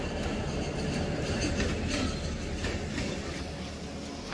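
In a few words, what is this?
diesel locomotive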